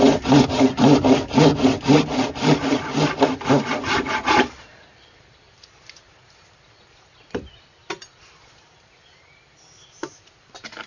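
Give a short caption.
A squared wooden post being worked with a hand tool.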